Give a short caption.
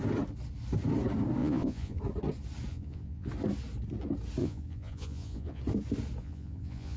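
Plastic snow shovel scraping and pushing snow across paving stones in repeated short, irregular strokes.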